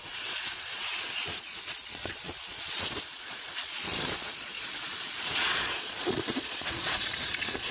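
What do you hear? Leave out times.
Compressed air hissing as it blasts dust out of a STIHL TS 420 concrete saw's pleated paper air filter.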